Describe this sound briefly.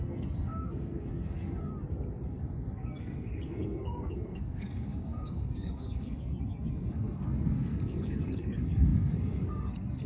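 Assorted birds chirping and calling, many short high chirps scattered throughout, over a steady low rumble.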